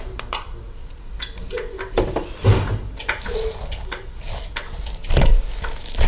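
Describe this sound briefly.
A hand squishing and kneading a mound of white slime, giving many quick clicks.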